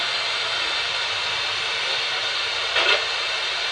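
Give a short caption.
Handheld spirit box (radio-sweep ghost box) giving out a steady static hiss.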